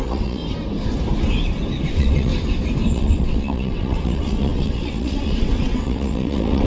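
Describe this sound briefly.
Running noise of a moving passenger train heard from inside the carriage.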